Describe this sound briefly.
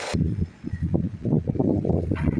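Wind buffeting the microphone.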